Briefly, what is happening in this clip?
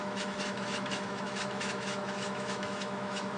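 Steady electrical hum made of several held tones.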